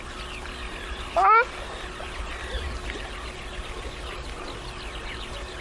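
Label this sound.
shelduck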